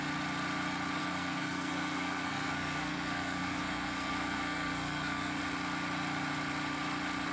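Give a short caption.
An engine idling steadily with an even hum.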